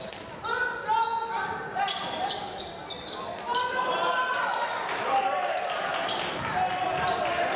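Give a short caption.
A basketball bouncing on a hardwood gym floor during live play, in many sharp strikes.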